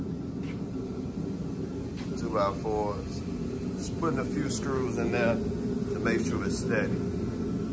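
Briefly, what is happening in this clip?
A steady low mechanical hum runs throughout.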